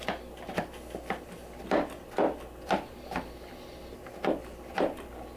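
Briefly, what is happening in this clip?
Kitchen knife chopping mushrooms into small pieces on a cutting board.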